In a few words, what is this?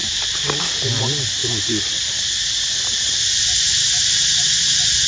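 insects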